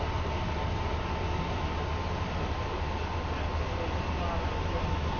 southern pier, Gdynia - onyx departure
departure of ship onyx to Hel. (sony d50)
Gdynia, Poland, 3 May 2017